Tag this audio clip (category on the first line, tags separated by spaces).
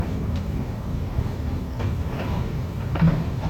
Soundscapes > Indoors
field-recording noise